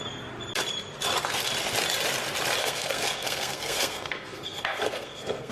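Tissue paper rustling and crinkling as it is folded and pressed down inside a cardboard gift box, with one sharp tap about five seconds in.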